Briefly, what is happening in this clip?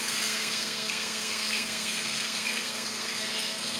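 Food frying in hot oil in a pan on a gas stove, sizzling steadily with many small crackles and pops.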